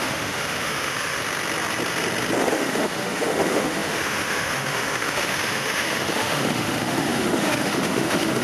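Engines of off-road 4x4 vehicles running at idle, a steady mix of engine sound and noise without a break.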